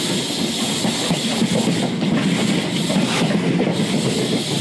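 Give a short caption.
High Speed Train's coach wheels rolling slowly over jointed track and pointwork: a steady rumble with irregular clicks as the wheels cross rail joints and crossings, over a hiss.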